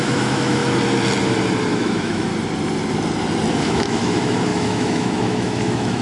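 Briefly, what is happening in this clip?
Pickup truck engine revved hard and held at high revs.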